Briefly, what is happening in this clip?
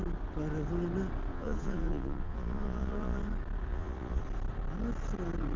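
A man humming a tune in long held and sliding notes, over the steady rumble of wind and the motorcycle's engine while riding; the bike is a Yamaha R15 with a single-cylinder engine.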